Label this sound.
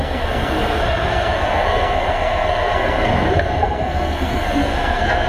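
underwater hum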